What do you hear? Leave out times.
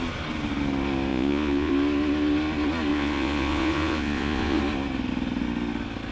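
KTM EXC 300 TPI two-stroke enduro motorcycle engine being ridden, its revs rising and falling continuously as the throttle is worked, with a few brief easings off.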